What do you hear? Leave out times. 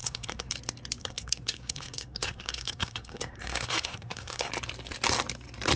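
The wrapper of a 2022 Donruss Optic football retail card pack being torn open and crinkled by hand.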